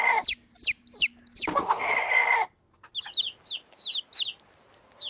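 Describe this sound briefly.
Chickens.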